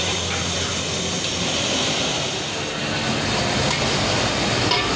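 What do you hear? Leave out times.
Steady hissing kitchen noise from pots on open fires.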